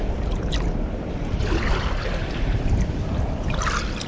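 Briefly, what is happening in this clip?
Shallow water sloshing and splashing in a few short spurts, over a steady low rumble of wind on the microphone.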